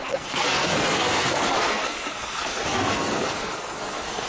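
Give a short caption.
Seawater splashing and churning around people wading through surf, with wind on the microphone.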